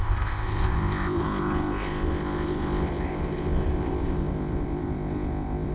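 Cessna 182P's six-cylinder Continental O-470 piston engine and propeller running, rising in pitch over about two seconds as the throttle is opened, then holding a steady drone.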